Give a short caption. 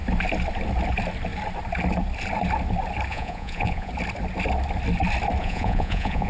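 Water rushing and splashing along the hull of a Hobie Tandem Island kayak-trimaran under way: a steady wash over a low rumble.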